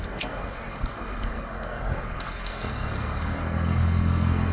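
A motor vehicle's engine passing close by, its low hum growing louder in the second half. A few sharp clicks sound near the start.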